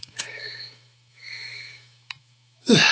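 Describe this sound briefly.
A man breathing out hard and audibly, out of breath from dancing, with a few soft breaths and faint clicks.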